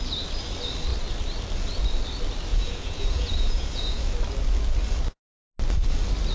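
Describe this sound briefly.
Outdoor nest-camera microphone picking up a steady low wind rumble, with small songbirds giving a series of short high chirps.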